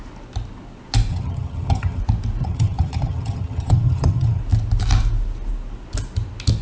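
Small Phillips screwdriver taking screws out of a Sena 30K intercom's plastic case: irregular small clicks and taps of the bit and the handled housing, with a few sharper clicks about a second in, near the middle and near the end.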